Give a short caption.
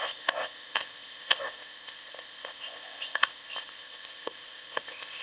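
Shallots and garlic frying in oil in a metal pan.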